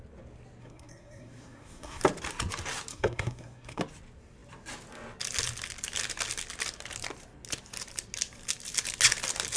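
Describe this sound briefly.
Foil trading-card pack wrappers crinkling and tearing as packs are handled and opened, with scattered taps and rustles of cards.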